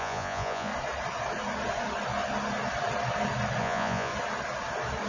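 Steady background hiss with no distinct sound standing out.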